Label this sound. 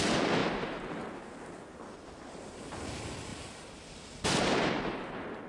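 firecracker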